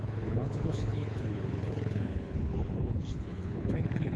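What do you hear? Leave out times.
Wind rumbling on the microphone of a camera carried on a moving bicycle, with road traffic running alongside.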